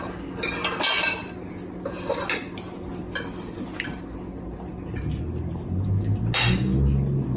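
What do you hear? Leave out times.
Forks and spoons clinking and scraping against ceramic plates and a serving dish during a meal, in scattered sharp clinks.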